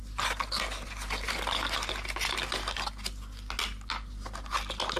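Clear plastic packaging crinkling and crackling as it is handled and worked out of a small cardboard box, with many irregular sharp clicks, over a low steady hum.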